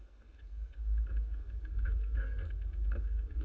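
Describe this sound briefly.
Steady low rumble of wind and movement noise on a small action camera's microphone while the camera travels.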